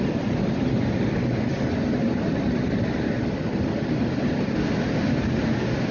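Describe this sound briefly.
Freight train running, a steady low rumble of wheels on the track.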